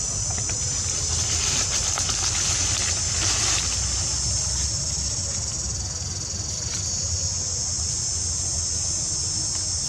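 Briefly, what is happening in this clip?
Steady, high-pitched insect drone.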